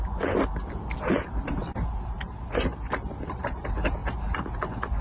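Close-miked eating sounds: chewing of soft, chewy wide glass noodles in a thick spicy sauce, with many small wet mouth clicks and two louder wet smacks about one and nearly one and a half seconds in.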